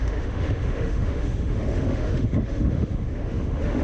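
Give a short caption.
Heavy wind noise on the camera microphone over the rumble of mountain bike tyres rolling fast on a loose gravel fire road, with the bike rattling on the bumps.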